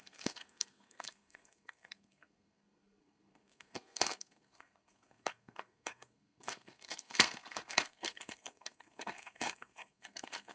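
Thin plastic mailer bag crinkling and rustling in irregular bursts as it is handled and opened, with a few sharper crackles; busiest in the second half.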